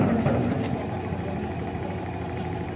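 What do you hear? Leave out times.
A motor running steadily, an even low hum.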